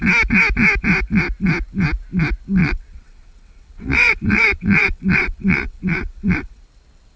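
Mallard duck call blown in quick runs of quacks: about a dozen notes that fade as they go, then after a short pause about nine more, loud and close.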